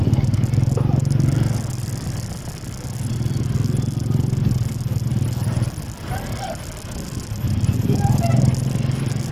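Small motorcycle engine running while riding, a low drone that swells and eases a few times as the throttle changes.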